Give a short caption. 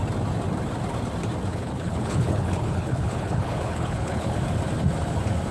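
An SUV's engine running steadily as it drives over muddy, grassy ground.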